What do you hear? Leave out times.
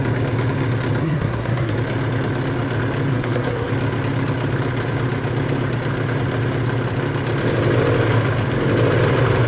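Parsun 25 two-stroke outboard motor running at idle in a test tank.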